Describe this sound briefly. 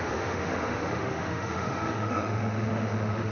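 Helicopter flying overhead.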